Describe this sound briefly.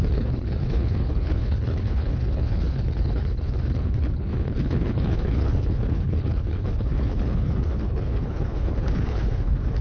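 Heavy wind buffeting on the microphone of a motorcycle at road speed, a steady low rumble, with the KTM 1290 Super Adventure S's V-twin engine running under it.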